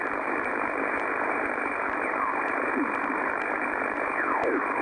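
Shortwave transceiver receiving upper sideband on the 15-metre band while its dial is tuned up across the band: a steady hiss of band noise, with snatches of off-tune sideband voices sliding down in pitch as stations sweep past, twice in the middle.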